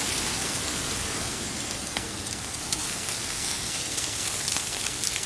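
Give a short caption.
Wet snow falling and pattering on the tent's canvas: a steady hiss with many scattered light ticks.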